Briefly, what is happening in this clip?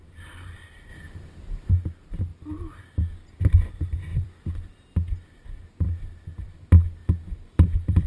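Helmet-camera audio of a KTM 65 two-stroke dirt bike.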